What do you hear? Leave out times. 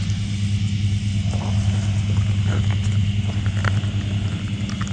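Spinning rod and reel being fished.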